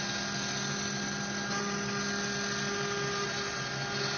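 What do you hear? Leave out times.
Avid CNC router's spindle running steadily with an end mill cutting a pocket in wood.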